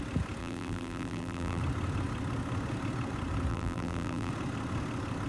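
2008 Hyundai Santa Fe's 2.7 L V6 idling with a hard misfire on cylinder 5, the idle now and then changing and stumbling when that cylinder fails to fire. The mechanic puts it down to a bad spark plug or spark leaking out of the coil boot.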